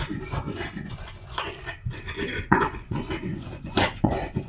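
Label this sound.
hand grater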